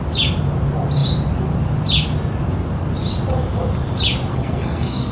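A small bird chirping over and over, alternating a falling chirp with a shorter, higher note, roughly one call a second, over a faint low hum.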